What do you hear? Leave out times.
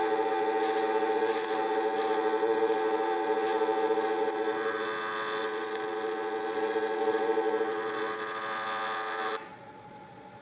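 AC TIG welding arc on aluminum buzzing steadily as a bead is run.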